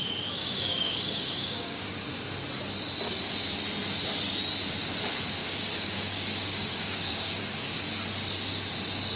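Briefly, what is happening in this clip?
A machine's loud, high whine, wavering up and down in pitch over a steady mechanical drone.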